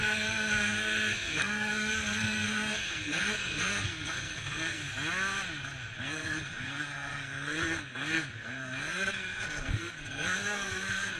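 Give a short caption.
Dirt bike engine heard on board, revving up and dropping back again and again as the rider works the throttle and shifts gears around a motocross track.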